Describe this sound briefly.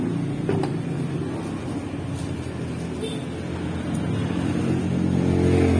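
Aircraft passing overhead, heard from inside.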